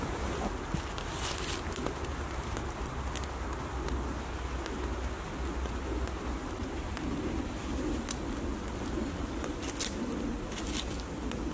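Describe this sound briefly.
Wood campfire crackling, with scattered sharp pops over a faint steady background.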